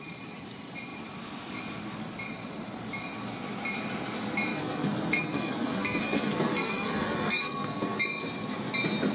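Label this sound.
freight train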